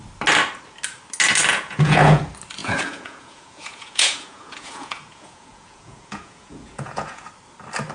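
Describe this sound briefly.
Small cordless electric screwdriver running in about five short bursts.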